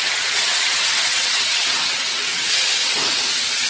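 Water splashed into a hot kadai of frying vegetables, hissing and sizzling steadily as it flashes into steam.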